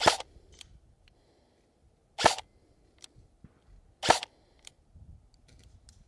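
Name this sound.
airsoft rifle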